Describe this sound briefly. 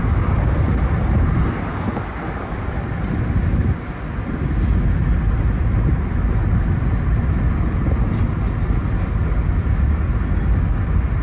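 Road noise heard from inside a moving car.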